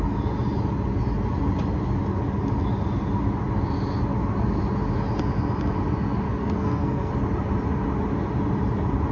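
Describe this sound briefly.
Steady jet airliner engine and airflow noise heard inside the passenger cabin, a constant rumble with a low hum that holds level throughout.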